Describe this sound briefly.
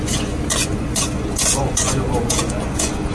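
Metal tongs tossing shredded salad vegetables in a stainless steel mixing bowl.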